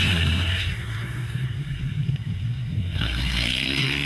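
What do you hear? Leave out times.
Ice-racing dirt bikes passing by several times, their engines revving up and down through the gears.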